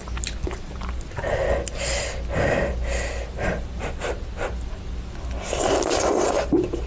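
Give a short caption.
Close-miked chewing of hot, soup-soaked malatang: soft wet mouth clicks and smacks throughout.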